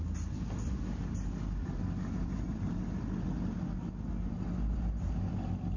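Engine of a lowered mini pickup truck running low and steady as it rolls slowly past.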